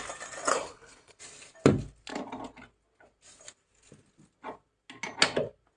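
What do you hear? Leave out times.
A metal wrench clinking, clicking and scraping on a chrome angle valve as it is turned onto a threaded water-pipe fitting, in short irregular bouts with pauses between.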